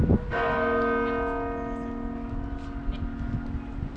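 A large church bell struck once, about half a second in, its ringing tone slowly fading away. A short low thump comes just before the strike.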